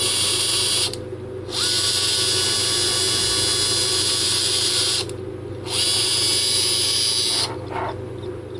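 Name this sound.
servo motor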